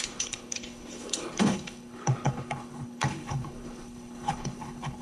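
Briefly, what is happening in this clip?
Pliers and plastic and metal engine parts clicking and clacking irregularly as a fitting is worked on by hand, with three sharper knocks along the way.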